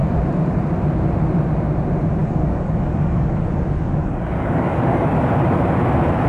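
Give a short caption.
Steady cabin noise of a Boeing 737-8 MAX in cruise, an even rush of airflow and engine noise heard from an economy seat.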